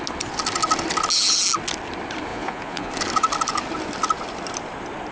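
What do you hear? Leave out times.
Steady outdoor background hiss.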